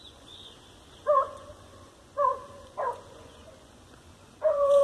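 Hunting dog barking: three short barks, then a long drawn-out bay near the end, the sound of a dog giving voice while trailing game.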